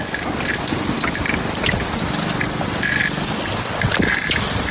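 Shimano Stella 3000HG spinning reel buzzing in several short high-pitched spells, with scattered ticks, as it works against a hooked fish pulling on the line.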